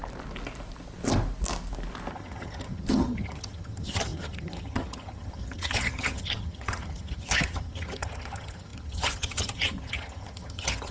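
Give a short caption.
Orange slime packed with small clear beads being squished and poked by hand, giving irregular wet pops, clicks and crunches.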